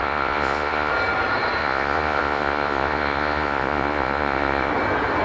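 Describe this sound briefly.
Jet airliner idling on its one remaining engine after the other failed from a bird strike: a steady jet whine and rush.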